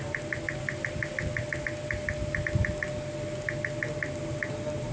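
Key-press clicks from a Samsung Galaxy Core Prime smartphone's on-screen keyboard as a password is typed: about twenty short, same-pitched clicks in quick succession, with a short pause about two and a half seconds in before a few more. Each click marks a tap registering on the newly replaced touchscreen.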